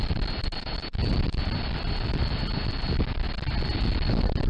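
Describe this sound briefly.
Strong wind buffeting the microphone, with ocean surf breaking on the beach; a loud, steady rush, heaviest in the low end.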